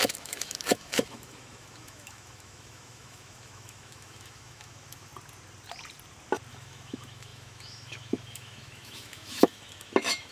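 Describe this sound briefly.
Large kitchen knife chopping on a wooden cutting board.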